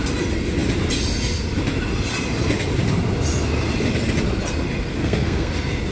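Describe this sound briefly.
Freight train cars rolling steadily past, a loud low rumble with the wheels clacking over rail joints now and then.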